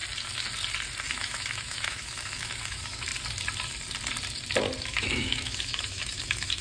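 Curry leaves frying in hot coconut oil in a small pan: a steady sizzle with fine crackling as the leaves splutter, the tempering for a mutton curry.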